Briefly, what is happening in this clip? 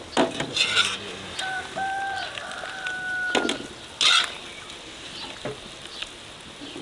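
Kitchen knife chopping potatoes on a wooden board.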